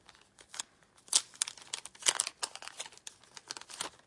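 Photocards being handled and shuffled through by hand: crinkly rustling with many sharp little clicks, the loudest a little over a second in and again just past two seconds.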